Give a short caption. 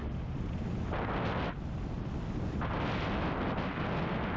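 Heavy wind buffeting a microphone.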